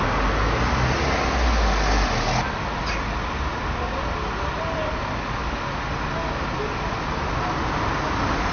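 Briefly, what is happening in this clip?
Diesel double-decker bus idling at a stop amid street traffic.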